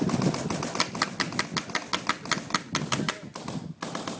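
Paintball markers firing in rapid strings of sharp pops, about eight a second, with a brief lull near the end.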